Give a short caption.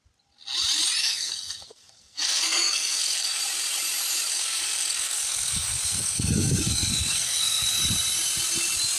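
Electric hand drill drilling into a broken bolt sheared off in an engine block.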